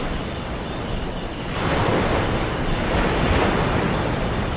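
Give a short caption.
Ocean surf washing onto a beach, a steady rush that swells and falls back in slow waves.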